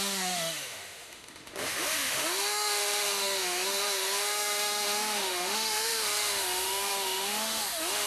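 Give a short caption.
Husqvarna 550 XP Mark II two-stroke chainsaw cutting eastern white cedar slabs into firewood.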